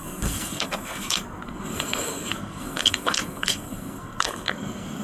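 Sharp metallic clicks and taps in small scattered clusters as a socket-ended screwdriver is handled and fitted onto the bottom float-bowl screw of a small Suzuki 2.5 hp outboard's carburetor during reassembly.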